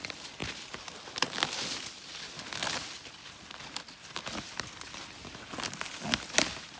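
Rustling and crackling of dry leaves, weeds and stems as gloved hands pull and clear weeds around the base of blackberry canes, in irregular snaps and crackles with one sharper crackle near the end.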